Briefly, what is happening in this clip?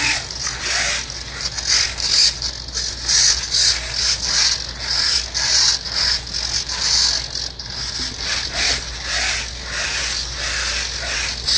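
Small RC servos whirring in short, irregular bursts, mixed with hand rubbing and handling of a foam glider airframe. The glider is tilted and rocked by hand while a gyro-stabilizing receiver drives its control surfaces to correct. There are many quick, scratchy strokes with no steady rhythm.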